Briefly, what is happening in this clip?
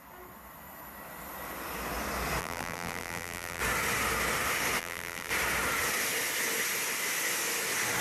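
LNER Azuma high-speed train passing on the line beside the platform.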